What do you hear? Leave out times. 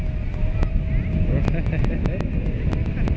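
Wind rumbling on the microphone over a steady, distant single-note hum from the engine of a radio-controlled model airplane flying overhead, with scattered sharp clicks.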